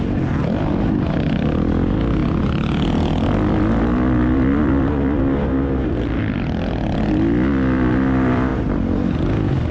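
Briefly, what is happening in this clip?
Husqvarna FC350 single-cylinder four-stroke motocross engine under race load, its pitch rising and falling again and again as the throttle opens and closes.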